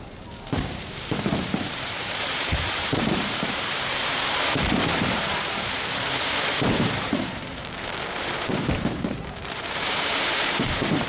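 Aerial firework shells bursting in a series of booms every second or two, over a continuous crackling hiss from the glittering stars that swells in the middle and again near the end.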